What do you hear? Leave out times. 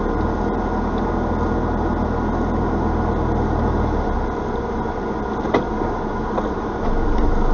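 Car engine running and road noise as the vehicle drives slowly, heard from inside the cab, with two sharp clicks along the way.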